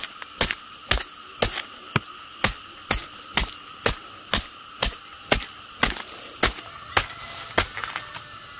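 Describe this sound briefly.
Machete chopping into the hairy rhizome of a coolie fern (Cibotium barometz) in sharp, single blows.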